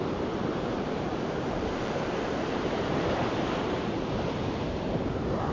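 Ocean surf breaking and washing up a sandy beach in a steady rush.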